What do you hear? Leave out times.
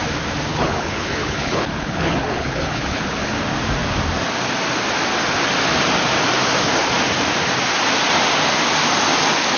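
Tyres hissing on a rain-soaked road as a BYD/Alexander Dennis Enviro400EV battery-electric double-decker approaches and passes close by, the hiss swelling as it goes past.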